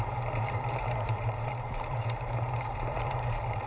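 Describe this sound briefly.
Steady low rumble of wind and road vibration picked up by a handlebar-mounted GoPro as a bicycle rolls along a paved path, with small ticks and rattles throughout.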